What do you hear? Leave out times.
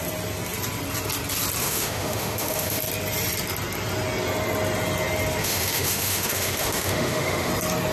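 Vacuum cleaner running steadily over a floor with a constant motor hum. Bursts of clicking and rattling come at intervals as small bits of debris are sucked up.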